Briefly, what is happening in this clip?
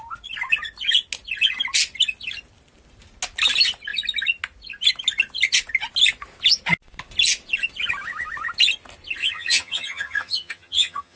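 Male budgerigar warbling: a continuous run of rapid chirps, clicks and chatter, broken by brief pauses a few times.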